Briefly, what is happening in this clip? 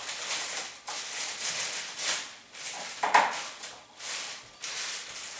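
Clear plastic packaging crinkling and rustling in uneven swells as a part is unwrapped.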